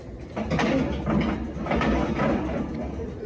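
Metal muffin tin scraping and clinking onto a wire oven rack as it is slid into the oven, with the rack rattling: a few sharp clatters from about half a second in through the middle.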